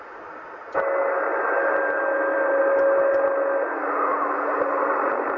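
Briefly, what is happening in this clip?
Yaesu FT-450 transceiver receiving on the CB band in upper sideband.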